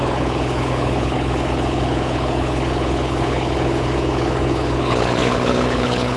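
Sonalika tractor's diesel engine running steadily, close up. Its note changes about four and a half seconds in.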